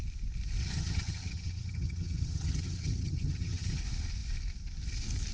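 Wind buffeting the action camera's microphone in a steady low rumble while skis hiss and scrape over the snow, the hiss swelling a few times as the skier carves turns.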